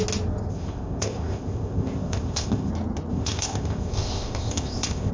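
Small open fire of dry sticks crackling, with irregular sharp pops, over a steady low rumble.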